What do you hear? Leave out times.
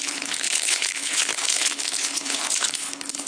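Clear plastic shrink-wrap crinkling and crackling continuously as hands peel it off a cardboard box, with many small crackles.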